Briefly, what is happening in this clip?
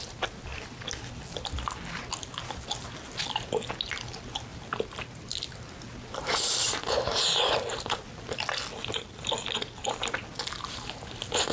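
Close-miked eating sounds: wet chewing and biting into pieces of spicy braised chicken, a run of irregular mouth clicks and smacks.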